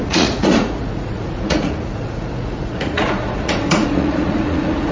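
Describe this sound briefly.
Canon Pixma iX6820 inkjet printer starting up for the first time with its ink cartridges freshly installed. Irregular mechanical clicks and clunks sound over a faint steady motor hum.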